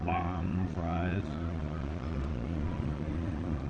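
Outdoor street ambience: a few seconds of background voices near the start over a steady low rumble, as from a nearby engine or machinery.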